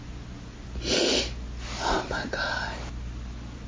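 A woman's stifled vocal outburst: one sharp burst of breath about a second in, then about a second of breathy, half-whispered voice.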